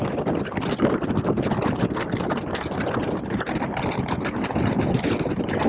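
2021 Indian Scout Bobber's V-twin engine running steadily while the bike rides along, mixed with wind noise, heard through a helmet communicator microphone.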